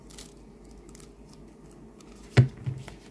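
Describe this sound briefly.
Tarot cards being handled and gently pried apart where they are stuck together: faint papery rustles and light ticks.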